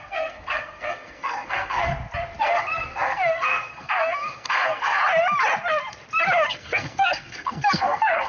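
A pack of beagles baying on a hare's scent trail, many overlapping voices giving tongue as they run the track. The chorus grows louder from about two and a half seconds in as the hounds close in.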